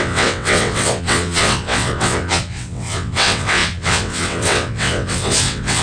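A deck of tarot cards shuffled by hand, cards flicking and tapping against each other in a quick, uneven run of soft clicks, about three or four a second.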